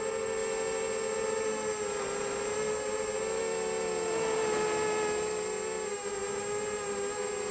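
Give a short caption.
HobbyKing FPV260 quadcopter's brushless motors and propellers heard from its onboard camera: a steady whine of several close tones that waver and dip in pitch as the throttle shifts. A thin, constant high tone runs over it.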